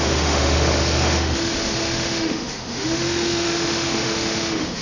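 Pressure washer running and spraying water onto a motorcycle: a steady hum under the hiss of the jet. About two and a half seconds in, the hum dips briefly in pitch and then recovers.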